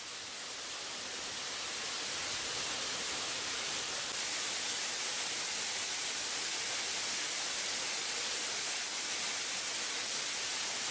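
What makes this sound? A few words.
waterfall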